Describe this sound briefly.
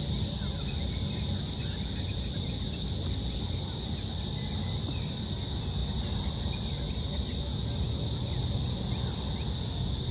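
Steady chorus of insects, a continuous high-pitched drone that does not change, over a faint low rumble.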